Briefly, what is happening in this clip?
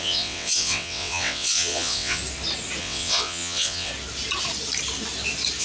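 Close-up eating sounds: a man biting and chewing food, with scattered sharp mouth clicks and lip smacks at an irregular pace.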